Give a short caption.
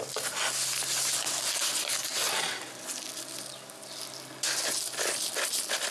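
Gloved hands handling a plastic 5-litre motor oil jug and unscrewing its cap: crinkling, rustling handling noise with sharp clicks, in two spells.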